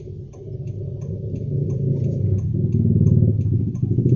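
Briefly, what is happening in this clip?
A car's turn-signal indicator ticking at an even pace inside the cabin.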